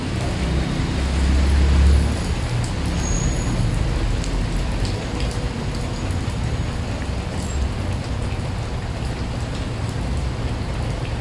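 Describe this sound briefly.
Steady rain falling onto a large puddle on paved ground, with scattered sharp drop splashes.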